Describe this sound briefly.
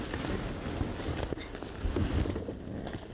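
Rustling, scraping and knocking of cardboard boxes and trash being handled in a dumpster, full of small clicks and bumps.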